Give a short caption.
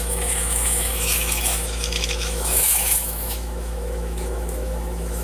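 Spatula stirring, scraping and pressing thick sticky rice in a nonstick frying pan, over a steady low hum.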